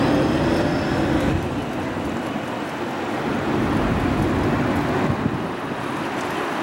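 Steady city street traffic rumble, a low even noise with no single event standing out.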